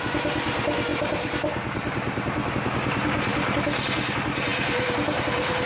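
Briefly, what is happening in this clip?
Engine-driven mobile circular sawmill running at a steady, fast beat while its blade rips wooden planks into battens. The hiss of the cut rises and falls as the boards are fed through.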